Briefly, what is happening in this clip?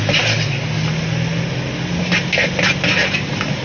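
Spoon scooping and scraping seasoned sweet corn kernels in a plastic bowl and tipping them into a foam cup, heard as a few short bursts of clicking and scraping. A steady low hum runs underneath.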